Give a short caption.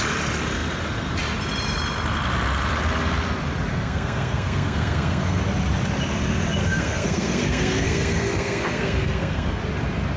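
Steady rumble of city street traffic.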